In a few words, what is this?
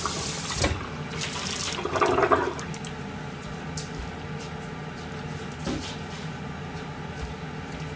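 faucet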